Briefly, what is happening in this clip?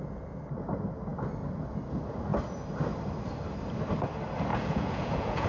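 A passenger train's caboose and coaches rolling past: steel wheels clicking over the rail joints in an uneven clatter over a steady rumble, growing louder as the cars come alongside.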